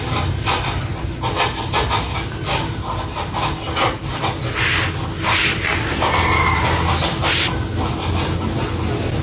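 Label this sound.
cloth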